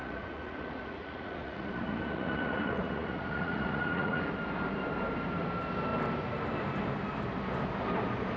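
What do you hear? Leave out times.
Airbus A330-300 airliner's Rolls-Royce Trent 700 turbofans at taxi power as it rolls past.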